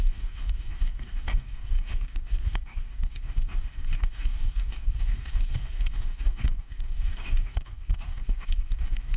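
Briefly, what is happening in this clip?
A dog running hard over dry leaf litter, heard from a GoPro Hero3 strapped to her back. Her gait makes a fast, continuous run of thumps and jolts, with rustling and crackling of leaves underfoot and a heavy low rumble from the camera being shaken.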